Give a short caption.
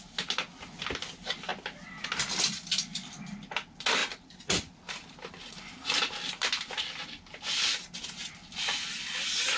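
Clear plastic packaging bags crinkling and rustling in spurts as parts are handled, with three sharp taps of parts knocking against the bench.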